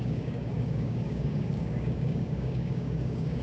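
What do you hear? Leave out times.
Boat engine running steadily at low speed, a deep even rumble heard from aboard, with a few faint clicks.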